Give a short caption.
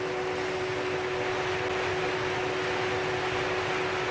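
Mountain stream and waterfalls rushing through a narrow gorge: a loud, steady wash of water noise, with a few faint held tones underneath.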